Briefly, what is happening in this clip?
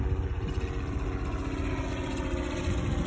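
Wind buffeting the phone's microphone, under a steady engine drone whose pitch slowly falls.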